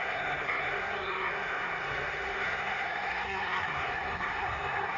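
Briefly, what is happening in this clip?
Onboard sound of a heavyweight superbike's engine under hard acceleration.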